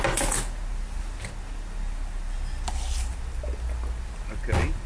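A quick run of clicking keystrokes on a computer keyboard, then a few single key clicks, the last one near the end the loudest, over a low steady hum.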